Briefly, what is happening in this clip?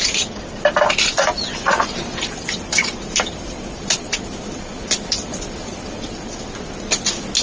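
Knife cutting small potatoes into wedges by hand: faint irregular clicks and taps of the blade through the potatoes and of the pieces dropping into a metal bowl, with small clusters of knocks a few times.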